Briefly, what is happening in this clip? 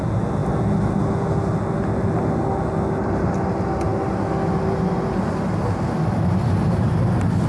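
Outdoor rumble of city traffic with wind buffeting the microphone.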